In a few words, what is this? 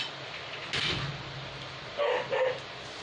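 dog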